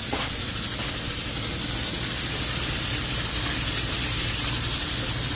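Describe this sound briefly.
Flour-coated chicken deep-frying in a pot of oil: a steady sizzle and hiss.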